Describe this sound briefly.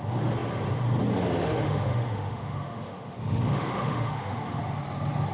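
Freshly rebuilt Bajaj Pulsar 135's single-cylinder four-stroke engine running.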